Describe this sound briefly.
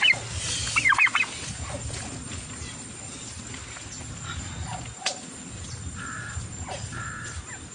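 A turkey calling in a series of short calls, bunched in groups with pauses between, along with a few sharp clicks.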